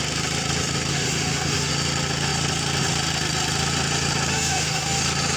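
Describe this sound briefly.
Walk-behind power cultivator's engine running steadily under load as its rotary tines work the soil between crop rows.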